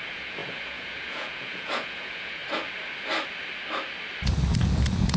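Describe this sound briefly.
Fire crackling: a steady hiss with scattered sharp pops.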